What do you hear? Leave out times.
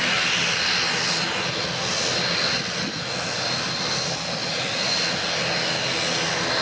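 Airbus A319's twin jet engines at takeoff thrust as the airliner accelerates down the runway away from the listener: a steady, loud roar with a thin, steady high whine.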